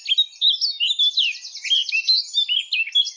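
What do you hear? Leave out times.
Small songbirds singing a dense, varied medley of fast high chirps, trills and buzzy rattling phrases.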